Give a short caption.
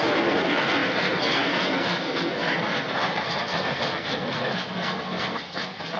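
Railway carriages rolling past, their wheels clattering rhythmically over the rail joints, the rumble fading away as the train pulls out.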